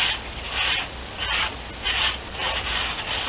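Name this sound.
paper towel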